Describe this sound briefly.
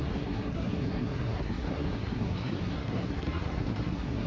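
Steady wind rush buffeting the microphone while riding a Yamaha Tracer 7 motorcycle, with its parallel-twin engine running underneath at an even pace.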